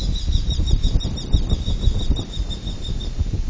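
Eurasian hobbies calling at the nest: a rapid run of high, repeated notes that fades out about three seconds in, over a steady low rumble.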